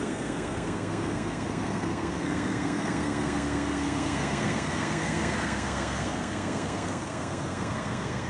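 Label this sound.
truck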